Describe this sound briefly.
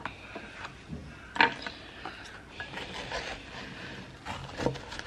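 Lid of an instant ramen cup being peeled back and handled: rustling, crinkling and scraping of packaging in a string of short bursts.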